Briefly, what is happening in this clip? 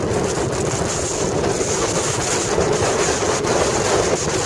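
A motorcycle riding at highway speed: steady wind and road noise, with wind buffeting the microphone.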